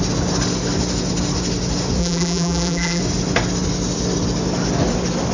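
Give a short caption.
Presto pressure canner hissing steam.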